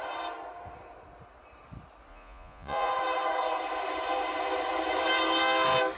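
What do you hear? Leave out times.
Diesel freight locomotive's air horn sounding two long blasts.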